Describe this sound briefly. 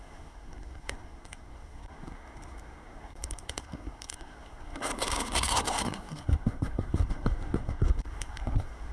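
Small clicks, taps and scrapes of watchmaker's hand tools on a chronograph watch movement: hand levers lifting off the hands, and putty pressed on the dial and plates to pick up glass fragments.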